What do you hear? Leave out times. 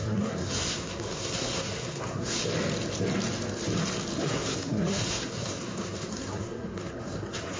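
Plastic food-handling gloves crinkling and rustling as hands stuff and work a raw whole chicken, with scattered small clicks.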